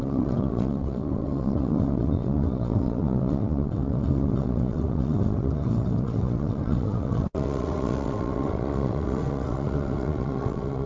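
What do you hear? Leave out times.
Car engine and road noise heard from inside the cabin while driving: a steady rumble with a faint engine hum.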